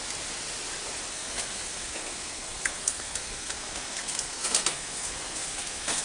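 A few light, irregular clicks from a hand tool on the engine side-cover bolts as they are refitted, over a steady hiss.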